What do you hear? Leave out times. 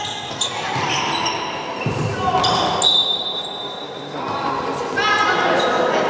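A handball bouncing and thudding on a wooden sports-hall floor, with many high-pitched shouts and calls from young players echoing in the hall.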